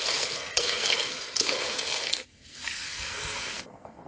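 River snails in their shells clattering and sizzling as they are stirred in a hot metal wok, in several short cuts. About four seconds in this gives way to a quieter bubbling of the snail curry at the boil.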